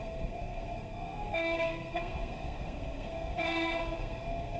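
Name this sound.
horn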